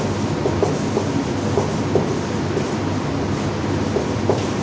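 Marker pen writing on a whiteboard: faint, irregular short strokes and taps of the tip against the board, over a steady low room hum.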